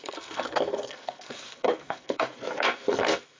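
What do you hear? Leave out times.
Packaging being handled and rummaged through.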